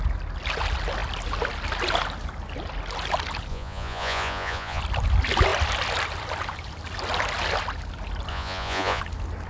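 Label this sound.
lake waves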